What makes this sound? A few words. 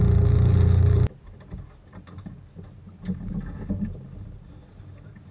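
outboard motor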